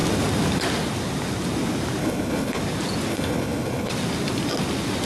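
A few sharp little clicks and ticks of a small screwdriver tip against a smartphone's circuit board and frame as the glued ear speaker is pried loose. The loudest click comes a little under a second in.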